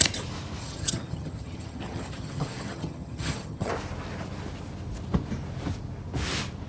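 Scissors snipping through denim, two sharp snips about a third of a second and half a second in, the loudest sounds. Then softer rustling swishes of the heavy fabric being handled and the trimmed piece pulled away.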